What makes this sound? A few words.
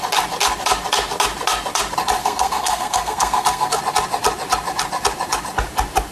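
knife chopping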